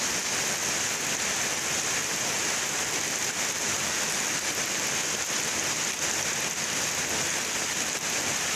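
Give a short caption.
Heavy rain pouring steadily through trees and foliage, a dense, even hiss with no breaks.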